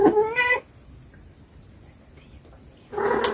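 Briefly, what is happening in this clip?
Cats caterwauling during mating play with a female in heat: six drawn-out yowls.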